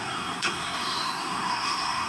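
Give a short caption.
Hand tools clicking against the riding mower's engine and frame while a part is worked loose.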